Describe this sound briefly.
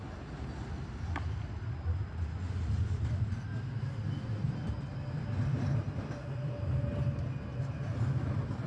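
Electric city tram passing close by.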